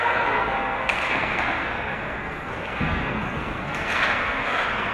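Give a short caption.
Hockey play in a rink: swelling bursts of scraping from skates, with sharp stick-and-puck clacks and a thud.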